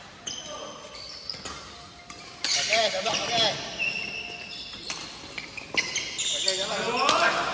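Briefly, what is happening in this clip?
Badminton rally in a large echoing hall: repeated sharp cracks of rackets striking a shuttlecock, mixed with players' voices calling out.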